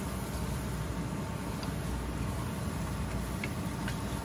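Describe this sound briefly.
Onion-tomato masala frying in a pot while it is stirred with a wooden spatula, over a steady low hum.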